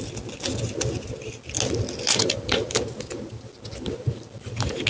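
Mostly near silence, broken by a few faint, short, crisp sounds of paper being handled. The loudest comes a little over two seconds in, with another just after it and one more near the end.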